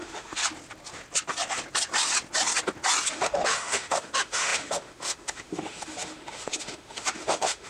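Steel drywall knife scraping thinned joint compound in a metal mud pan and across the wall, a run of short irregular wet scrapes during a thin skim coat.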